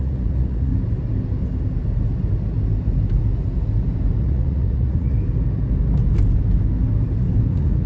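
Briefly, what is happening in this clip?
Steady low rumble of a moving car: road and engine noise.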